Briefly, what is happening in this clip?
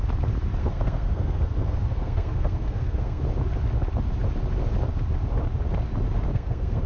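Aluminum boat running at speed under a Honda 8 hp twin-cylinder four-stroke outboard: heavy wind buffeting on the microphone and the hiss of spray off the hull, with a faint steady engine tone that comes and goes.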